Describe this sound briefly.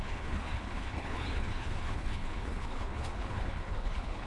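The Ghan's stainless-steel passenger carriages trundling past, a steady rumble of wheels on rail.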